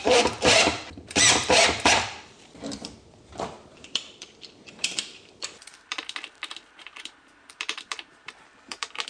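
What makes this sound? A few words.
impact driver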